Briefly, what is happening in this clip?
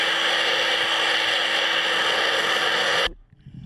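Pressure-washer wand spraying underwater.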